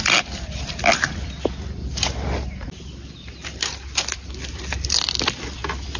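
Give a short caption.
Irregular rustling and crackling of leaves and twigs in forest undergrowth.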